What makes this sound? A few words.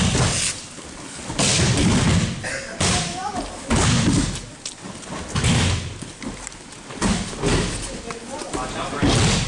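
judo mat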